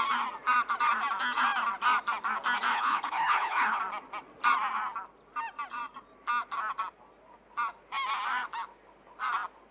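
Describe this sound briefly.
Waterfowl calling.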